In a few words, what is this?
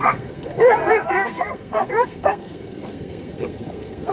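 dog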